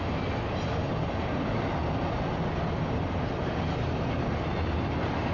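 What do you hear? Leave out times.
Double-stack intermodal container cars rolling past on a steel girder bridge, a steady noise of wheels on rail.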